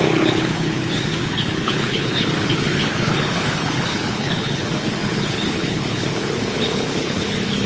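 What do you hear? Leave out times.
Outdoor ambience.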